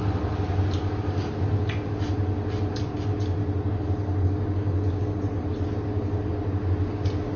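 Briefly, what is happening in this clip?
A steady low mechanical hum with scattered light clicks.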